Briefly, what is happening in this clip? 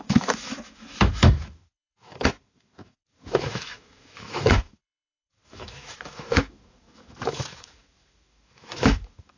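Aluminum attaché case being opened and closed.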